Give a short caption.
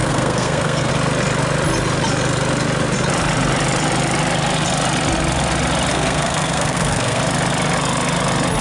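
Walk-behind sickle-bar grass mower with a 7 HP petrol engine running steadily as it cuts through tall grass.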